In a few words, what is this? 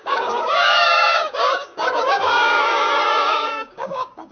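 calls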